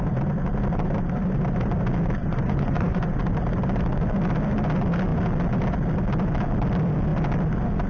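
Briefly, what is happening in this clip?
Loud, steady motor-vehicle running noise: a constant low rumble that holds the same level and pitch throughout.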